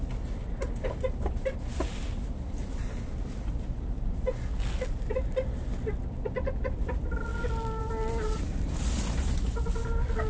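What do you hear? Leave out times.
Feather-footed bantam chickens calling.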